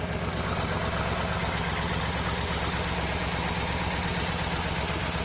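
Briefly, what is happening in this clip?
Chevrolet LT1 350 small-block V8 idling steadily in a 1968 Corvette.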